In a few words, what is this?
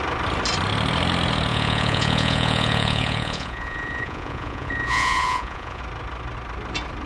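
tractor engine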